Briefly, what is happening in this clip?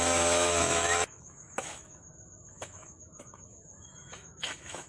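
Homemade mini bike's two-stroke chainsaw engine running under way.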